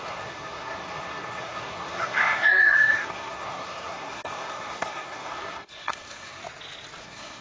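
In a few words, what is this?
rooster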